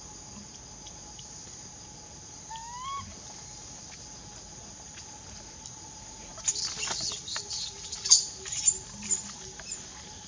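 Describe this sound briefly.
Baby long-tailed macaque giving repeated short, rising squeaky calls, singly or in pairs.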